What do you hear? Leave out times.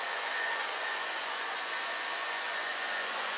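Handheld hair dryer with a diffuser attachment.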